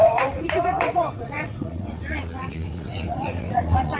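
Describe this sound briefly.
A baseball bat cracks against a pitch.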